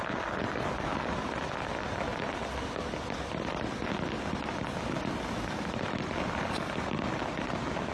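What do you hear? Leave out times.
Fireworks display: aerial shells bursting in a dense, continuous barrage of bangs and crackles.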